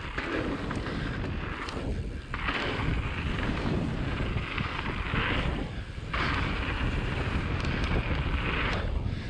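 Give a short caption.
Mountain bike tyres rolling fast over a packed dirt trail, mixed with wind buffeting the microphone.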